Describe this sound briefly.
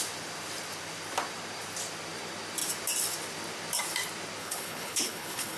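Metal spoon stirring and scraping chopped raw beef and a tomato sauce in a small stainless steel bowl: irregular clinks and scrapes against the metal, over a steady background hum.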